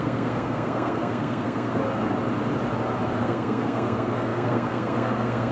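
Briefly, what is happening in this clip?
Large Stanko engine lathe (Ryazan model 165) running, a steady mechanical hum of its drive motor and headstock gearing.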